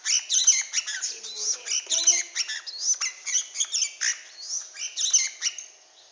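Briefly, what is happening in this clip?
Red-whiskered bulbul (chào mào) singing a rapid, unbroken stream of high chirps and chattering notes during the male's wing-spreading courtship display.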